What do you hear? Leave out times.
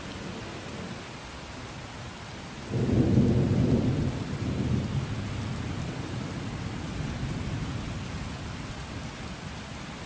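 Steady rain with thunder.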